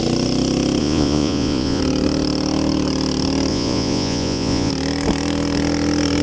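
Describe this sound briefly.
Dirt bike engine running under load on a rough dirt trail.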